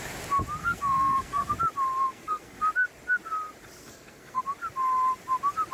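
A person whistling a tune: a string of short and held notes that rise and fall, starting just under half a second in.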